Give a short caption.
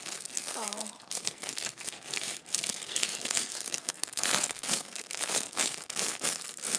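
Clear plastic packaging crinkling and crackling irregularly as a sealed squishy toy is handled and squeezed inside its bag.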